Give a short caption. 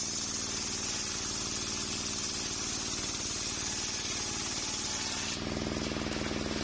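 Large table-mounted circular saw running steadily.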